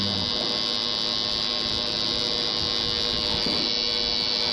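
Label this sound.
tattoo machine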